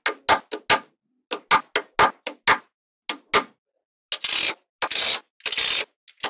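Small magnetic balls clacking sharply as bars of them are snapped onto a slab of magnet balls, in quick groups of clicks. In the middle come four rattling stretches of about half a second each.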